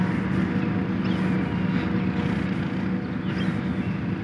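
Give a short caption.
Massey Ferguson 385 tractor's diesel engine running steadily with an even hum, growing gradually fainter as the tractor draws away.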